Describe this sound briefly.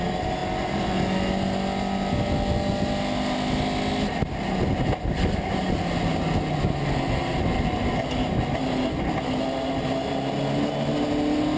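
Racing pickup truck's engine heard from inside the cab, loud throughout. It revs up through the gears in repeated rising runs and drops back between them, under a constant rumble of road and wind noise.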